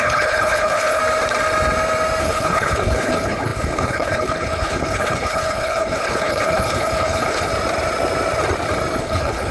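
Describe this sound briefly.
SYL-08 V3 electric off-road skateboard under way: its electric motors whine in a steady high tone over a low rumble from the tyres.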